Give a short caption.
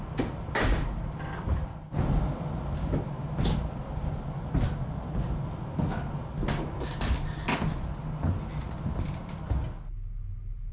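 Irregular knocks and clicks of things being handled, over a steady low hum.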